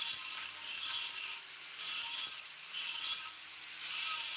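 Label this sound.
angle grinder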